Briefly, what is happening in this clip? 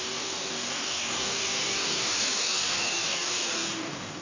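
Unlimited super stock pulling tractor's engine at full power under load, loud.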